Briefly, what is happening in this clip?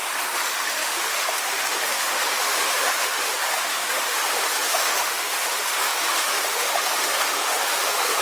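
A small, shallow creek running over rocks and gravel, a steady rush of water.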